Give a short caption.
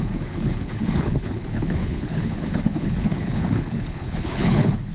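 Wind buffeting the microphone and the sled's skis rushing over packed snow on a fast downhill run.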